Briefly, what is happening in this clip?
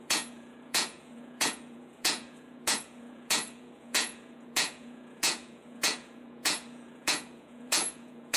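Hand hammer forging a red-hot steel cleaver blank on the anvil of a bench vise.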